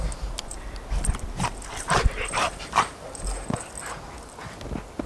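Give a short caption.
A dog making short whimpers and yips, among scattered sharp clicks and crunches.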